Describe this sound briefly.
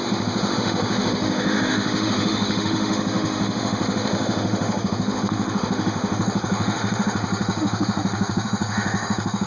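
Quad bike (ATV) engines.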